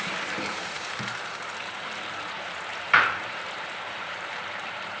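Sugar, ghee and a little water sizzling and bubbling in a non-stick pan over a low flame as the sugar melts into syrup. The hiss is steady, with a single sharp knock about three seconds in.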